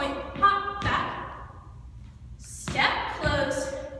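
Irish dance soft shoes landing on a studio floor as a dancer steps and jumps through a reel: a few dull thuds, with a woman's voice calling the steps over them.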